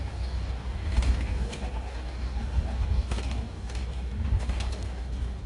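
Domestic pigeons cooing faintly, with a few sharp clicks scattered through and a low steady rumble underneath.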